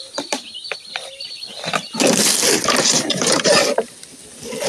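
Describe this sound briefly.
Birds chirping high.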